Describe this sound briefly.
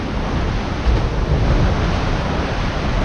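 Rough sea surging and washing against a rocky shore, rising and falling in slow swells, with wind rumbling on the microphone.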